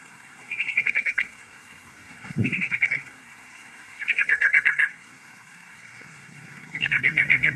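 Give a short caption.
Yellow-vented bulbul (trucukan) calling.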